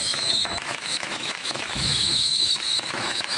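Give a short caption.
A firework cake of more than 5000 tiny whistling rockets (babypijlen) firing without a break. A continuous shrill whistle wavers around one high pitch over a dense, rapid crackle of launches and pops.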